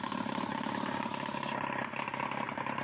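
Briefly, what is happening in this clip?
Johnson 55 hp Sea Horse two-stroke outboard running steadily with its cowling off, a fast even firing beat with no revving up or down.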